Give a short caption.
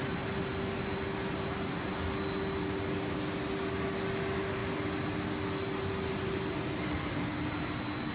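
A JWELL PET sheet extrusion line running: a steady machinery drone with a couple of steady hums running through it.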